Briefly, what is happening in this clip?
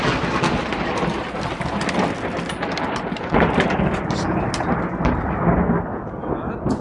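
Lightning strikes very close: a sudden, very loud thunderclap that comes at once with the flash.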